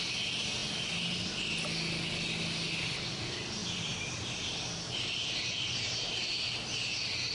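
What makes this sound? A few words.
swiftlet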